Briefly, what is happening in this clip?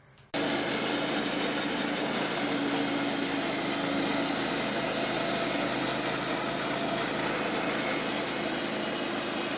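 Wood-Mizer LT15 Wide portable bandsaw mill running steadily, its band blade cutting lengthwise through a log.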